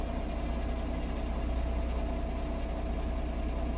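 Asphalt distributor truck's engine idling steadily: a low drone with a steady, higher-pitched tone running over it.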